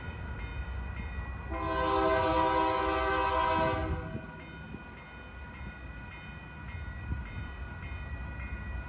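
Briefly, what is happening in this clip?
Union Pacific freight locomotive's horn sounding the grade-crossing signal: two long blasts, a short one and a final long one, as the train approaches.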